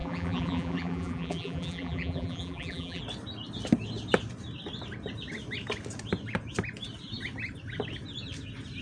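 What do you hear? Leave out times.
Goslings and ducklings peeping: many short, high cheeps, one over another.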